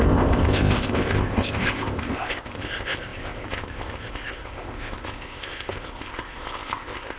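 Mountain bike rolling along a dirt trail: tyre noise over leaves and rocks, with scattered clicks and rattles from the bike. The sound fades steadily away to near silence.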